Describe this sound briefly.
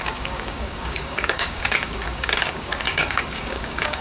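A cat eating soft food off a plate.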